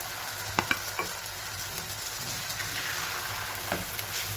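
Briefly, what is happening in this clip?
Beaten egg with chopped vegetables sizzling in hot refined oil in a nonstick frying pan. The sizzle is loudest as the batter goes in and slowly dies down, with a few sharp taps of the spatula against the pan.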